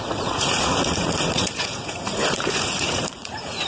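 Leaves and branches rustling, with four sharp snaps of dry twigs, the loudest about three seconds in, as someone breaks off a dry stalk. Faint bird chirps near the end.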